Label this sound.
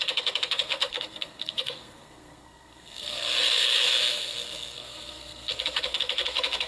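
speaker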